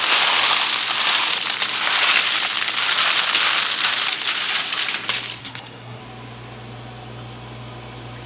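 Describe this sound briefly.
Restaurant kitchen work: dishes and utensils clinking.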